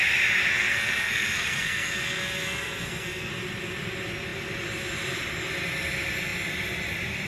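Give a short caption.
A-10 Thunderbolt II's twin TF34 turbofan engines running on the ground: a loud high-pitched jet whine over a low rumble.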